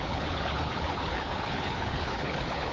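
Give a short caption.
Steady rush of water running in a Japanese garden stream or pond, with a faint steady high tone above it.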